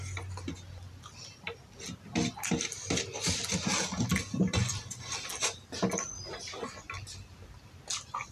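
Close-up eating sounds of rice and fish curry eaten by hand: a run of small clicks, smacks and chewing noises, busiest in the middle and thinning out near the end.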